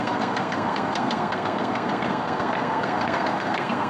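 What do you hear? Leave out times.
Heavy construction machinery running.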